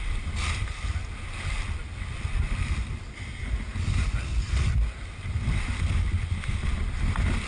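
Nylon paraglider wing rustling and crackling in short bursts as it is bundled up and carried in the arms. Under it runs a steady low rumble of handling and wind on the body-worn camera's microphone.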